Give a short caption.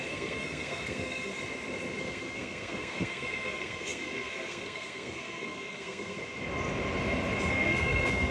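Train at a station platform: a steady high-pitched whine over rail noise.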